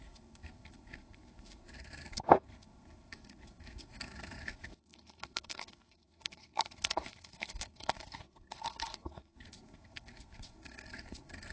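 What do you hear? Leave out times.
Dip pen nib scratching across a paper index card in short writing strokes, faint, with three sharp clicks spread through.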